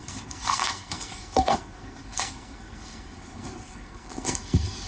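A few soft clicks and rustles of jewelry being handled, such as a chain necklace being picked up, with the sharpest click about one and a half seconds in.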